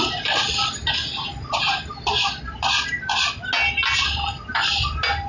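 Flat metal spatula scraping and slapping across a large flat tawa griddle, about two strokes a second, with a few sharp metal-on-metal clinks, as the liver masala is spread and turned.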